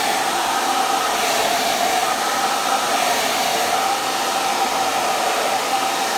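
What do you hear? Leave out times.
Handheld hair dryer running steadily on its low (first) speed setting, blowing hot air at the roots. A steady whine sits over the rush of air.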